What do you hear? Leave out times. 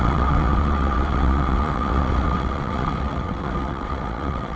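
Yamaha R15 V4 motorcycle's 155 cc single-cylinder engine running as it rides along the road, with wind rushing over the microphone.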